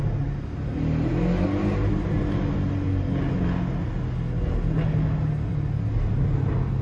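Porsche Cayman GTS engine and exhaust heard from inside the cabin as the car accelerates through a tunnel, the tunnel walls echoing it back. The engine note drops briefly about a second in, then climbs again, with an occasional exhaust pop of the crackling 'popcorn' overrun.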